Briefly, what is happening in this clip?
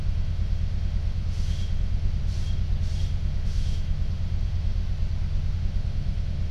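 Transit bus idling at a stop, heard from inside the cabin: a steady low rumble.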